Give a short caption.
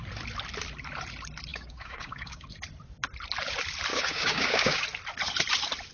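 White-tailed deer wading in a shallow pond, its legs splashing and sloshing through the water with small clicks and drips.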